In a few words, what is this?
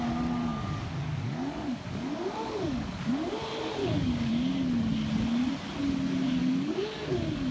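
jet ski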